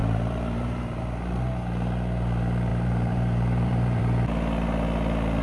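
Tractor diesel engine running steadily. Its tone shifts abruptly about four and a half seconds in, then runs on evenly.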